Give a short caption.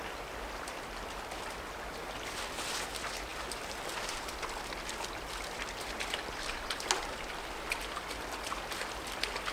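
Small mountain creek running over rocks, a steady rush of water with faint clicks now and then.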